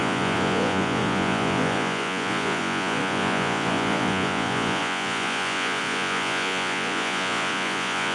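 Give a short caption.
Muddy floodwater rushing through a swollen wadi and churning over a low concrete crossing: a loud, steady rush of turbulent water.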